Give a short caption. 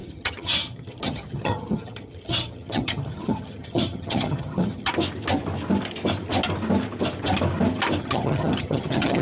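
Old Ruston Hornsby horizontal diesel engine catching after being hand-swung by its flywheel.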